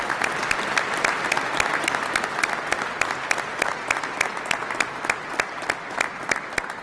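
A large audience applauding: a dense wash of clapping with one pair of hands standing out in loud, steady claps at about four a second. The applause dies away near the end.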